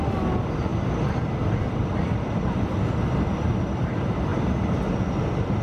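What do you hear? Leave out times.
Airbus A320 engine and airflow noise heard inside the passenger cabin on the approach to land: a loud, even, deep rush with a faint steady high whine above it.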